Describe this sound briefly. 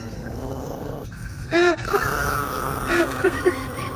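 A dog vocalising: a long, drawn-out moan with short rising-and-falling whine notes over it, coming again several times.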